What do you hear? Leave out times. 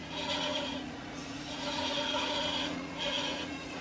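A large wooden blank spinning on a wood lathe while a cloth-wrapped sanding pad is pressed against it by hand: a rough rubbing, rasping sound over a steady hum.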